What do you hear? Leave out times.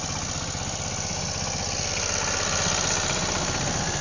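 12 hp Changchai single-cylinder diesel engine of a Dongfeng power tiller running steadily with a rapid, even exhaust beat as it pulls the rotary tiller through flooded paddy mud.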